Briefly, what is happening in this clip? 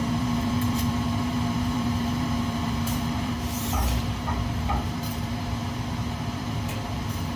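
Steady hum of a running workshop machine.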